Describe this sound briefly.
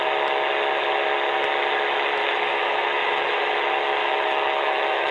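Steady in-flight drone of the Revo trike's engine and pusher propeller in cruise: a set of even, unbroken tones.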